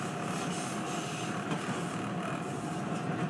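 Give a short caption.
Toronto subway train running on open surface track, heard from inside the front car: a steady rumble of wheels on rail under a steady whine, with a few rail-joint clicks.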